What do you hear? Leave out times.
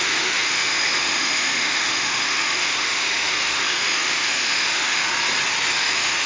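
Handheld electric sheep-shearing clipper running steadily as it cuts through the fleece, a continuous motor buzz with a steady high whine.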